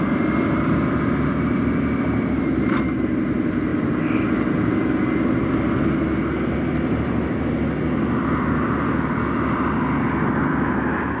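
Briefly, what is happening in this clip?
Kenworth semi trucks' diesel engines running as the trucks drive off, a steady drone with a low wavering tone.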